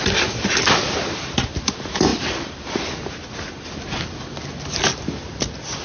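Several short clicks and knocks as batteries go into the battery tube of a first-generation Apple Magic Keyboard, with the sharpest click about two seconds in.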